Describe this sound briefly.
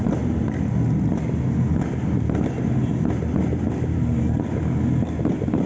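Busy road traffic of motorcycles, scooters and cars passing close by: a dense, steady engine and tyre rumble with constant crackling through it.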